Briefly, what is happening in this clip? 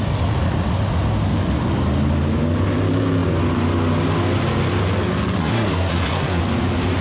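Monster truck engines running and revving, the pitch rising and falling continuously.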